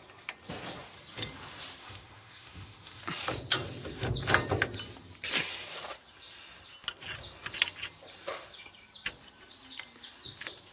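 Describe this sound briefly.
Metal clinks and knocks at irregular intervals as hand tools and parts are worked on a rickshaw drive shaft's universal-joint flange at the rear axle.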